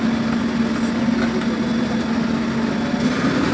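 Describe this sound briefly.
Diesel engine of a Komatsu PC200 hydraulic excavator running with a steady hum.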